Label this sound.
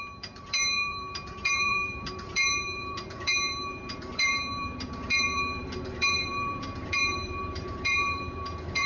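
train bell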